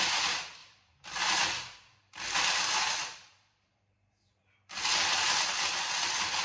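Countertop blender grinding dry neem cake into powder: three short pulses of the motor, then a steady run from about four and a half seconds in.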